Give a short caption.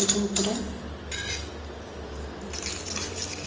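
Water poured from a steel vessel into a steel bowl of dry spice powders.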